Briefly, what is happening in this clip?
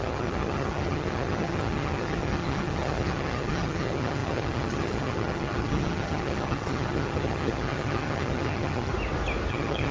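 Passenger coach running along the track behind an ALCO WDG3A diesel locomotive: wheels clattering over rail joints over a steady low rumble.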